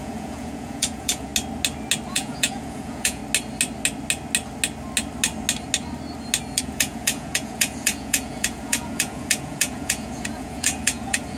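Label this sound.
toy drill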